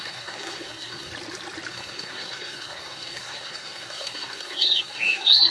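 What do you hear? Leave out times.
Steady running water like a flowing stream.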